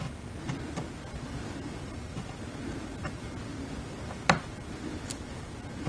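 Pencil scribing a profile onto baseboard trim: faint scratching and small clicks over a steady hiss, with one sharper click about four and a half seconds in.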